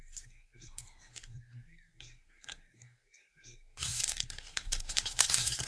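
Light plastic clicks and taps of trading cards and a rigid plastic top loader being handled. From about three and a half seconds in comes a steady crinkling and tearing of a Panini Prizm foil card pack wrapper being opened.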